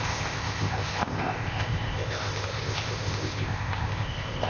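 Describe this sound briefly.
Fire apparatus engine and pump running steadily with a constant low hum, while water is sprayed from an aerial ladder onto a burning farmhouse; voices talk in the background.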